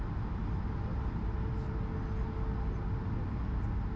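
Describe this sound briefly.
Cabin noise inside an Airbus A220 taxiing, its Pratt & Whitney PW1500G geared turbofan engines running at low taxi power. A steady low rumble with a constant hum over it, with no rise in power.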